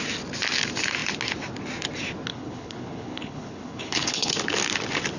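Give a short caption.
Plastic courier mailer bags crinkling and rustling as they are pulled and torn open by hand, with sharp knocks and clatters of the boxed items being handled.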